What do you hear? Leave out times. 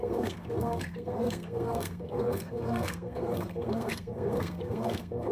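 Consul Maxi Economia 13 kg (CWE13) top-load washing machine agitating a soaked comforter.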